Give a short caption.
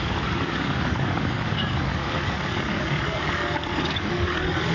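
Steady rush of wind on the microphone together with the running noise of a moving vehicle, loud and unbroken.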